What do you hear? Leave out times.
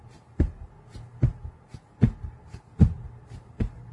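A hand patting a cat lying on a quilted bedspread.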